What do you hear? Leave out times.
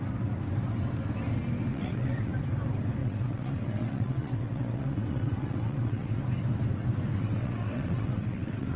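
Engines of a line of ATVs (four-wheelers) running as they roll slowly past in procession, a steady low hum, with people's voices mixed in.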